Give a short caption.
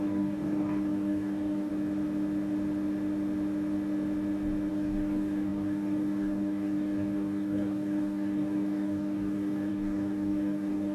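Steady electrical hum inside the cab of an RhB ABe 4/4 electric railcar standing still, with two strong low constant tones.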